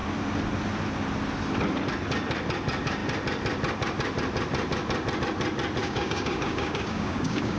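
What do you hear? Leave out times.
Hydraulic breaker on a demolition excavator's long boom hammering concrete: a fast, steady clatter of blows.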